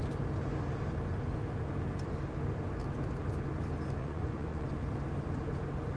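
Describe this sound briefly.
Steady roar of jet engines and rushing air heard inside an airliner's cabin, with a low hum underneath.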